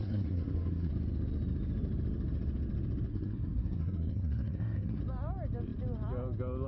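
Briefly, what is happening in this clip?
ATV engine running and revving as the quad rides through mud.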